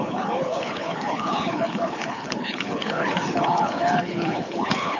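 Several voices calling and shouting over one another during soccer play, as from players and people on the sideline, with one long held call about three and a half seconds in.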